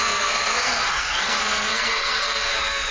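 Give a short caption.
E99 K3 Pro toy quadcopter's propellers whining in flight, the motors' pitch sliding up and down as it climbs and corrects its position.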